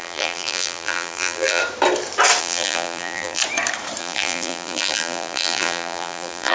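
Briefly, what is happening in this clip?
Metal tongs clinking and scraping against a steel brazier among burning wood and embers: scattered clicks and knocks.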